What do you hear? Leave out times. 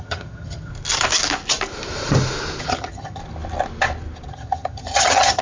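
Fluorescent blue cloth tape being peeled off an airsoft rifle's magazine and pistol grip, in a few short ripping bursts.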